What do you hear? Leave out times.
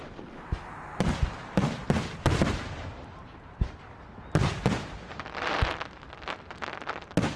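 Fireworks display: aerial shells bursting with a dozen or more sharp bangs, each trailing off as it echoes. Some come singly and others in quick clusters of several reports.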